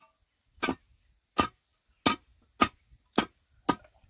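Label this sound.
stone splitting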